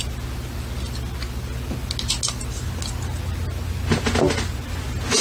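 Small metal clicks and rattles from a picked Zeiss Ikon WSW W10 dimple-and-slider lock cylinder as its plug is drawn out on the key. A few faint clicks come midway, then a louder cluster about four seconds in, and a short scrape near the end.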